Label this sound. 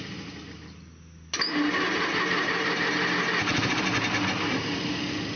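pony engine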